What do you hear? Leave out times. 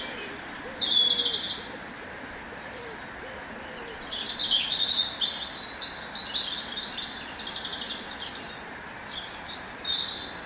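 Songbirds chirping and singing in short, varied phrases of high notes, sweeps and trills, over a steady background hiss.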